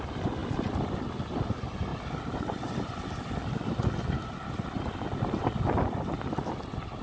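John Deere tractor's diesel engine running steadily under load as it pulls a mounted plough through the soil, with wind buffeting the microphone.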